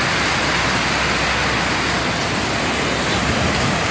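Steady rushing of a swollen, rain-fed river running fast over rocks and rapids.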